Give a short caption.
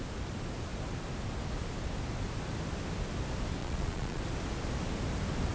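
Harsh noise piece.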